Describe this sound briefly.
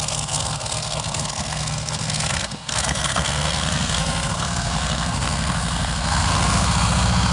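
Boeing Stearman biplane's radial engine running at low power as the aircraft taxis, a steady engine sound with the propeller turning.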